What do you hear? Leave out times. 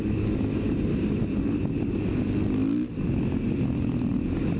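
KTM 500 EXC single-cylinder four-stroke dirt bike engine ridden under throttle, heard from the rider's helmet: its pitch climbs and drops back over and over as the rider accelerates, shifts and rolls off, with short lifts of the throttle a few times.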